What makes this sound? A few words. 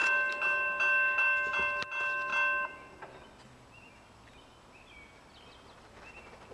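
crossing bell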